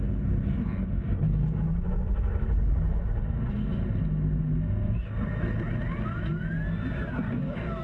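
Movie soundtrack of a vehicle chase played loud through speakers: heavy engine rumble and vehicle noise, with several high sliding squeals from about five and a half seconds in.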